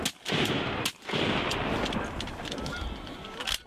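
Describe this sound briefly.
Shotguns firing at geese overhead.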